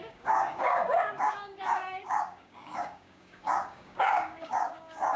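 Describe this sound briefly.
Dogs and puppies vocalizing in a run of short pitched calls, mixed with people's voices.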